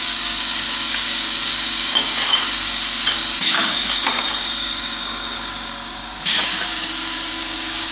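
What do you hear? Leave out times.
Single-head pneumatic piston paste filling machine cycling.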